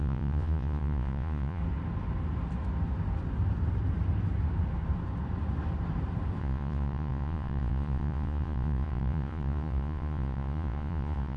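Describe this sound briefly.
TGV high-speed train running steadily, heard from inside the passenger coach: an even low rumble of wheels on rail with a faint whine that comes and goes.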